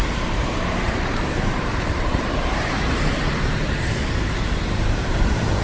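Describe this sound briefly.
Road traffic on a city avenue heard from a moving bicycle, over a steady low rumble.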